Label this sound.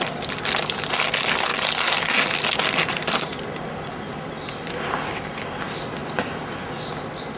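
food wrapper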